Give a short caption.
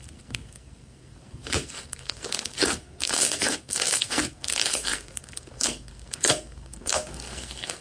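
Hands squishing and stretching glossy slime.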